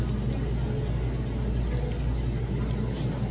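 Restaurant room noise: a steady low hum with a few faint clinks of spoon and tongs.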